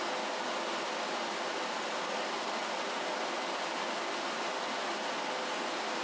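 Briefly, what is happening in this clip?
TIG welding arc hissing steadily while a handle is welded to a steel door, with three sharp pops along the way.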